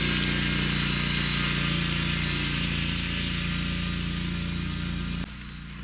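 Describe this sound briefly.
John Deere 737 zero-turn mower's engine running.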